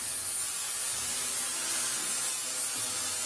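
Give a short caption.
Handheld electric angle grinder running steadily with an abrasive disc ground against the edge of a sheet-steel panel: a continuous high motor whine over a grinding hiss, as the panel's cut edge is dressed smooth.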